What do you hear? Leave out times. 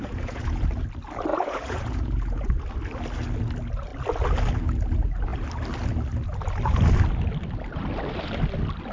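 Kayak paddle strokes.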